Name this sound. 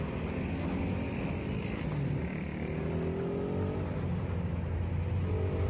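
truck engine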